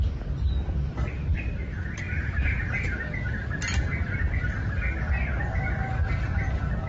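Birds chirping and twittering in a rapid, continuous run of short calls, with a single sharp click about three and a half seconds in.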